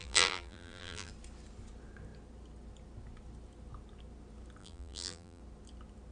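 Close handling noises of a fountain pen and a hand loupe: two sharp clicks right at the start with rustling up to about a second in, then faint small ticks, and a short rustle about five seconds in.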